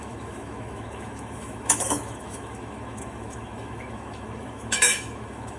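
Two clinks of a metal serving spoon and fork against a plate, about three seconds apart, the second slightly louder, over the steady sizzle of battered broccoli frying in a pan of oil.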